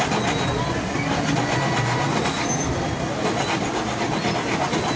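Hand file rasping back and forth against the edge of a white gold ring, over a steady background rumble.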